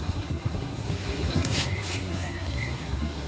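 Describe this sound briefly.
A cat meowing a few times in short gliding calls.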